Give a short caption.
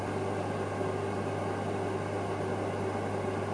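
Steady low electrical hum with a faint higher tone above it and a light hiss.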